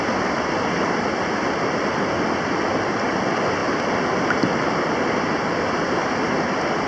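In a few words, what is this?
river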